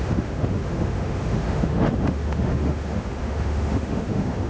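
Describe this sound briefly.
Wind buffeting the microphone on a ferry's open deck, over the rush of choppy sea, with a steady low hum from the ship underneath.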